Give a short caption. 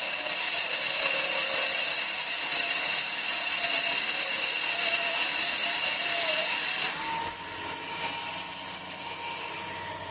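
Belt-driven 775 DC motor power spindle running with a steady high whine while its 3/16-inch drill cuts dry into cast iron.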